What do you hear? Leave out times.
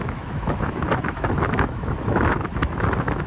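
Wind buffeting the microphone in the open cockpit of a V8 TVR on the move, in irregular gusts, with the car's engine running beneath it.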